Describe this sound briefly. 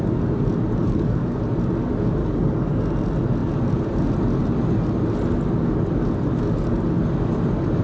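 A car driving at steady speed, heard from inside the cabin: a steady low rumble of tyres on the road and engine noise.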